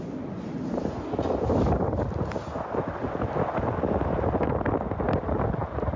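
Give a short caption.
A Land Rover Defender's tyres rolling and crunching over packed snow and ice, a loud rumbling noise with the engine humming beneath.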